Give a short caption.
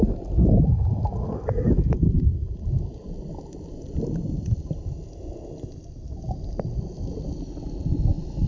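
Muffled underwater rumble of water moving around a hand-held action camera as a snorkeler swims, swelling and falling, with scattered knocks and a couple of short gurgles.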